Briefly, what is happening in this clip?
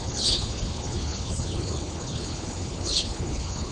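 Birds chirping: many short, high chirps throughout.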